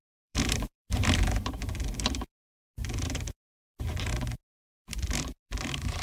dial01mono
Dashboard dial sounds for a button pack
dashboard, dial, turn